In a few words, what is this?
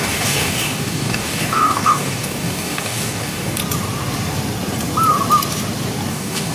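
bird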